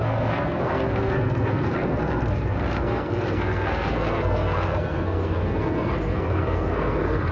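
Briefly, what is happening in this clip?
Avro XIX Anson's twin Armstrong Siddeley Cheetah radial engines and propellers running loud and steady as the aircraft flies past.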